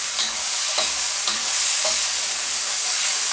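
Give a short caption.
Courgette strips and pork stir-frying in a hot wok: a steady sizzle, with a wooden spoon scraping and knocking against the wok in many irregular clicks and a few louder knocks.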